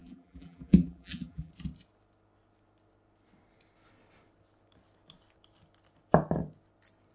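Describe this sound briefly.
Hand-work sounds on an electric bass at the bench: scattered clicks, taps and small metallic clinks of tools and hardware.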